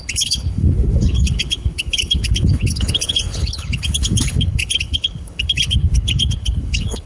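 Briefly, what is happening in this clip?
European goldfinch chattering in its 'bitbita' calls: fast runs of short, high chirps in bursts with brief pauses, over a low, uneven rumbling noise.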